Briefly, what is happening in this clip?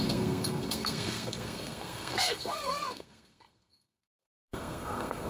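Small clicks and handling sounds over a low hum.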